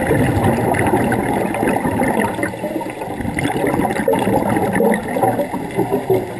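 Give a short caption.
Scuba divers' exhaled air bubbling from their regulators underwater, heard muffled through a GoPro's waterproof housing.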